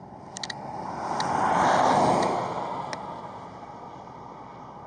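A road vehicle driving past, a swell of tyre and engine noise that peaks about two seconds in and fades away, with a few light clicks.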